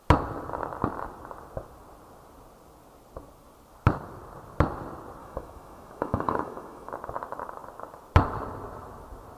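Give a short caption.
Aerial fireworks going off.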